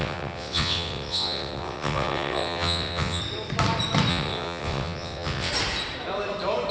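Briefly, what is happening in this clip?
Basketball game on a hardwood gym floor: the ball bouncing as it is dribbled, short sneaker squeaks, and spectators talking.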